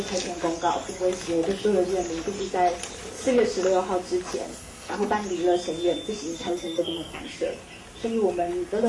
Lo-Sheng Sanatorium, Department of Health, Executive Yuan, Taiwan - Press conference
Taiwan's renowned director and choreographer for the Lo-Sheng Sanatorium incident to the government protests, Sony ECM-MS907, Sony Hi-MD MZ-RH1